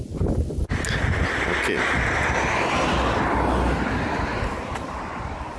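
A passing vehicle: a rushing noise that starts about half a second in, slowly falls in pitch and fades away.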